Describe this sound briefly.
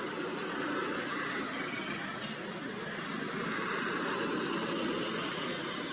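Outdoor background noise.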